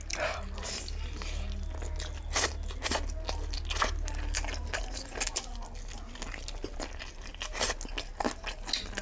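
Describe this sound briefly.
Close-miked chewing of chicken biryani eaten by hand, with many irregular clicks and smacks from the mouth over a low steady hum.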